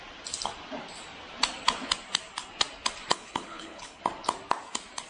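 Mortar and pestle pounding fresh turmeric, ginger, garlic and chilli for a fish marinade: a quick, even run of sharp knocks, about four a second, starting about a second in.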